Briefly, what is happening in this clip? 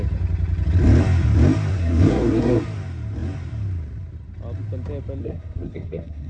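Royal Enfield Continental GT 650's parallel-twin engine, fed through twin silencers, starting on the electric starter and catching at once.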